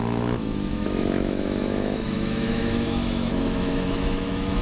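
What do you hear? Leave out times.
Motorcycle engine pulling up through the gears.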